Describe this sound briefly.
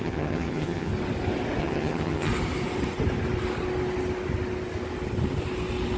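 Optare Metrodecker battery-electric double-decker bus driving off, with a steady hum over low road and tyre rumble.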